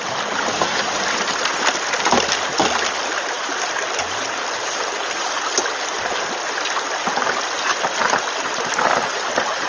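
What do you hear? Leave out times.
Shallow rocky river running steadily over stones, with scattered short knocks and splashes.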